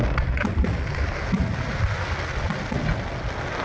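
Fireworks display: about six sharp bangs of shells launching and bursting at irregular intervals, over a continuous hiss.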